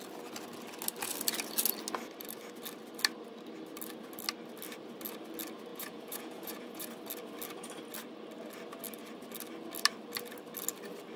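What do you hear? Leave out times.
Socket ratchet clicking in short runs as the thermostat housing bolts are snugged down, mixed with scattered sharper clicks and knocks of tools and parts.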